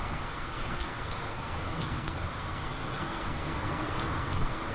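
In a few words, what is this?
computer mouse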